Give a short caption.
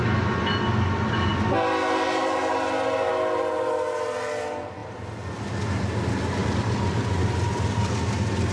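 BNSF diesel freight locomotives sound a chord air horn in several long blasts, the grade-crossing warning, as they approach.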